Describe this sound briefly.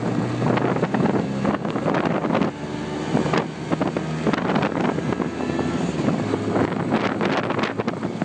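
Small motor of a Cocotaxi motor rickshaw running as it drives along, its engine note rising and falling with speed, with road noise and wind buffeting the microphone in the open cab.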